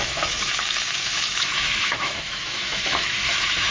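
Pork rib pieces sizzling as they stir-fry in a nonstick frying pan, turned with a wooden spatula, with two short knocks of the spatula against the pan.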